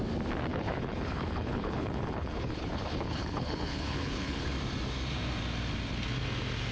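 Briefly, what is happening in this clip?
Adventure motorcycle's engine running under way, its revs rising and falling through the bends.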